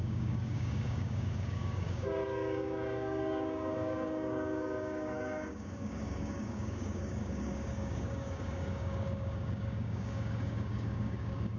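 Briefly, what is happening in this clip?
CSX freight train's diesel locomotive air horn sounding the grade-crossing signal, long, long, short, long, over the low rumble of the diesel engines. After the horn stops, the locomotives pass and the freight cars roll by on the rails.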